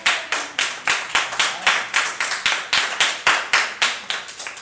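Hands clapping in a steady rhythm, about four claps a second, a little softer near the end.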